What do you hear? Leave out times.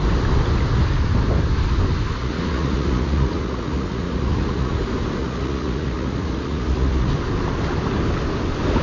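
Strong wind buffeting the microphone in a steady, loud rush, over choppy water slapping against a rocky shore.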